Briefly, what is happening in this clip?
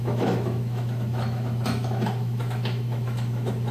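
Hand screwdriver backing screws out of a CRT monitor's sheet-metal rear shell: a handful of small, irregular clicks and scrapes as the tip turns the screws, over a steady low hum.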